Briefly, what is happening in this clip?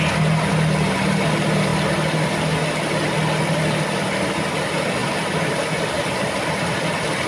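Steady rush of water pouring over a low concrete canal weir.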